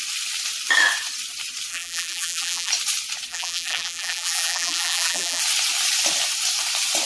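Chopped onions sizzling in hot oil in a heavy iron kadai, a steady hiss. A steel spoon stirs and scrapes through them in the second half, with one sharp metallic clink about half a second in.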